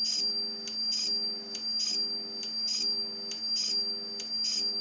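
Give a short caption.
Magnetron plasma flasher's homemade audio-range oscillator and transformer running, giving a steady high-pitched whine over a low hum.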